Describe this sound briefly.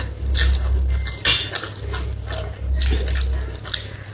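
A person chewing mouthfuls of chicken biryani eaten by hand, heard as irregular short clicks and smacks through the whole stretch.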